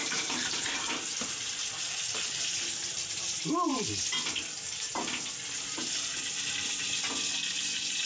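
Hot oil sizzling steadily in a wok as fried chili and shallots are ladled out onto a clay plate, with scattered clicks of the metal ladle against the wok and plate. A brief voice sound about three and a half seconds in is the loudest moment.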